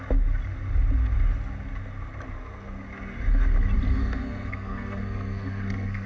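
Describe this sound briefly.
A wooden paddle working a canoe through the water, over a low rumble of water and wind that swells and fades with the strokes.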